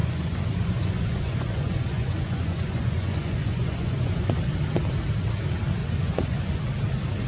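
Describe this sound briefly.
Steady rain falling on tree foliage: an even hiss with a few sharper drops ticking now and then.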